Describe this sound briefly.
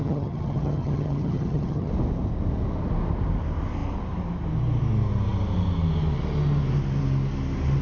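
Motorcycle engine running under way, heard from the bike itself, with heavy wind rush on the microphone.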